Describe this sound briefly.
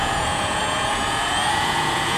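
DJI FPV drone's motors and propellers whining, the pitch rising and falling with the throttle in about four swells.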